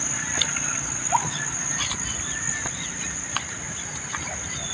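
Crickets trilling steadily at a high pitch, with a few short chirps scattered through.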